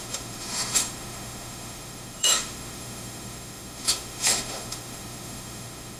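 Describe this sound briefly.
Clinks and knocks of a stainless steel pot, its lid and a steamer basket being handled with metal tongs, while steamed lobster tails are lifted out. About eight sharp metallic knocks.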